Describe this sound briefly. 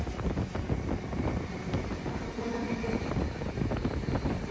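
Train hauled by steam locomotive 3801 running, heard from on board.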